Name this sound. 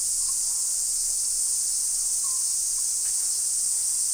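cicada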